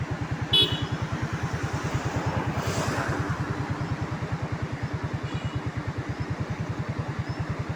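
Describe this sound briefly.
Motorcycle engine running steadily with a fast, even pulse.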